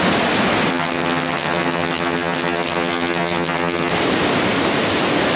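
Steady, loud rush of fast-flowing stream water.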